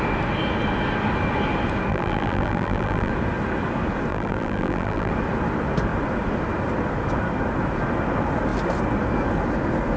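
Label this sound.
freight train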